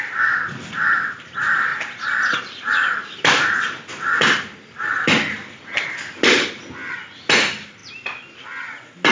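A crow cawing over and over, about two caws a second, for the first half. Sharp knocks come through the second half, about once a second, with the loudest near the end.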